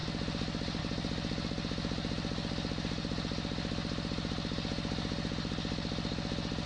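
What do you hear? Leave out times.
A diesel engine belt-driving a table circular saw, the blade whining in several stretches as it cuts through coconut timber.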